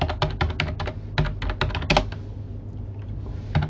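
Computer keyboard typing: a quick run of keystrokes for about two seconds, then a pause and a couple more key clicks near the end.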